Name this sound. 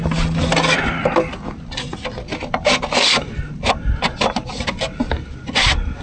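kayak gear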